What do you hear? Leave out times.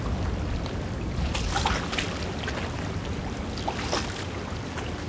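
Seafront outdoor ambience: wind rumbling on the microphone over the wash of harbour water, with a few brief sharp sounds scattered through it.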